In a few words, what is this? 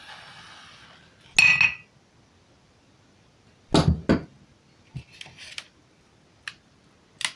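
metal clink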